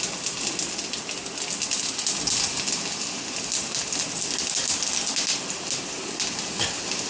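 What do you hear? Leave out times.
Arvi (taro root) kababs shallow-frying in hot oil in a pan.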